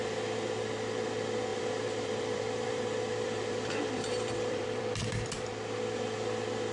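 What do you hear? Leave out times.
Stick welder humming steadily while a 1/8-inch 7018 electrode is tapped and struck on steel plate, giving a few sharp clicks and taps.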